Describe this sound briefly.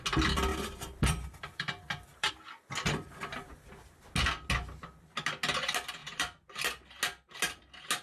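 Slide hammer of a blind bearing puller being worked to draw a swingarm bearing out of a Suzuki Hayabusa swingarm, its sliding weight clacking against the stop, metal on metal.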